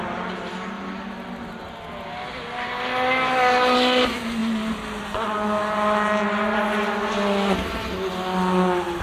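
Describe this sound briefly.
2014 WTCC touring cars, with 1.6-litre turbocharged four-cylinder engines, passing one after another through a corner. Each engine note rises and falls as the drivers lift and get back on the throttle.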